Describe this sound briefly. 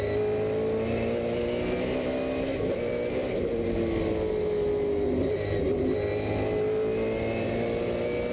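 Trans Am race car's V8 engine heard from inside the cockpit at racing speed. Its note climbs under acceleration and drops back as the driver lifts and downshifts for corners, several times over, with steady wind and road noise underneath.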